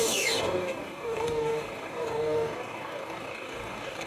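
JCB 3DX backhoe loader's diesel engine running, with a falling tone in the first half-second and then short, repeated surges in its note.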